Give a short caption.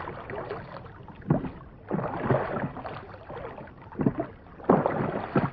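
Rowboat being rowed.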